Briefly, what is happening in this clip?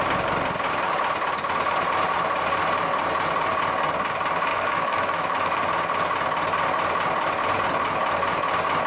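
Massey Ferguson 275's four-cylinder Perkins diesel engine running through a cold start.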